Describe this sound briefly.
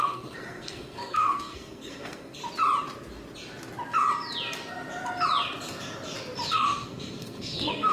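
White-cheeked barbet calling.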